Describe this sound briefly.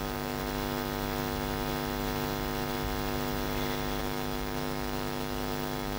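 Steady electrical mains hum, a drone of several steady tones stacked together that never changes.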